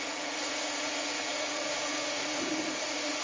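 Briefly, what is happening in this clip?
Kval MLX CNC door machine's router spindles running steadily while routing lock-side pockets into a door, a constant high rush over a low hum with a few faint clicks.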